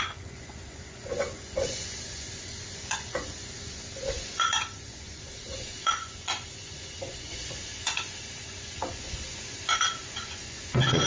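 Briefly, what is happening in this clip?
Wooden spoon stirring vegetables frying in a stainless steel pot over a steady sizzle, with scattered knocks of the spoon against the pot.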